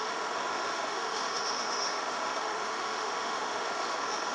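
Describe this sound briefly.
Film projector running steadily: an even mechanical whir made of several fixed tones.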